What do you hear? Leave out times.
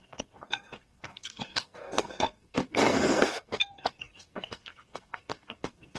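Close-miked eating.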